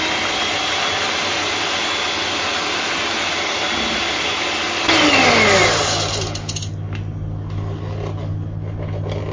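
Electric kitchen mixer motor switching on with a short rising whine and running steadily. About five seconds in it gives a sudden loud burst, then winds down with falling pitch over a second or so, leaving a low hum and a few light clinks.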